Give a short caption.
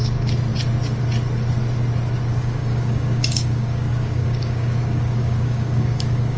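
Scattered light clicks and ticks of a precision Phillips screwdriver and tiny screws being worked out of a MiniDisc player's plastic front cover, over a steady low hum.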